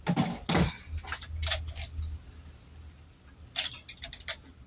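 Drinking through a straw from an insulated tumbler with ice: a louder brief noise under a second in as the cup is handled, then a series of short, noisy sips, with another cluster near the end.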